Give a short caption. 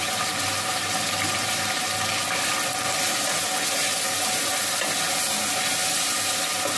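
Bone-in meat and potato chunks frying in oil in an aluminium pot, a steady sizzle with a few light clinks, over a steady hum.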